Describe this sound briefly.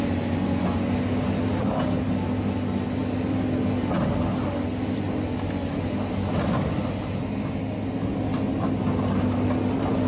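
SANY excavator's diesel engine running steadily under hydraulic load, with several sharp knocks as the bucket strikes rock and soil while cutting into the hillside.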